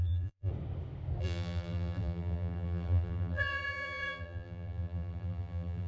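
Steady low rumble of an asphalt mixing plant running, with a single horn blast about a second long midway through.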